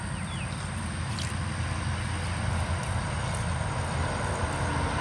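Low, steady outdoor rumble, mostly in the bass, with a faint steady high tone above it.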